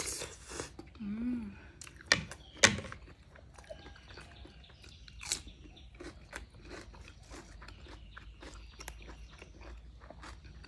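Close-up eating sounds: a bite into a sausage, then steady wet chewing with many small lip smacks and mouth clicks, two sharper clicks about two to two and a half seconds in.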